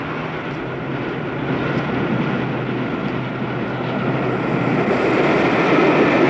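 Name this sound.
traffic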